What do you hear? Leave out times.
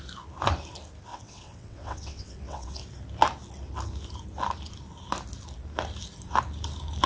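Thick slate pencil being bitten and chewed close to the microphone.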